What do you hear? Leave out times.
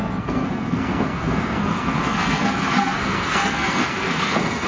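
DE6400 diesel-electric locomotive pulling away with a short train of covered wagons.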